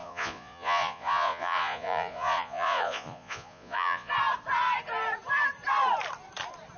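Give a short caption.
Youth cheerleading squad, young girls, loudly shouting a cheer in unison as they march, in short rhythmic calls repeated phrase after phrase with brief pauses between rounds.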